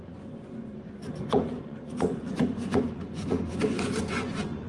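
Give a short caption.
Chef's knife cutting lengthwise through a cucumber on a bamboo cutting board.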